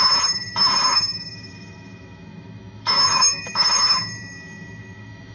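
Old black desk telephone's bell ringing in a double-ring pattern: two ring-ring pairs about three seconds apart, each ring leaving a fading bell tone.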